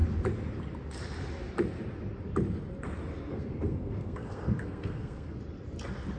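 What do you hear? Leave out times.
Table tennis ball being played: a string of sharp, irregularly spaced clicks as the ball strikes paddles and table. Two or three brief high squeaks come through.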